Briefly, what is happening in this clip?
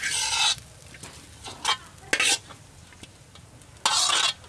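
Stir-fried noodles with shrimp being stirred and scraped out of a metal wok, in several short scraping strokes.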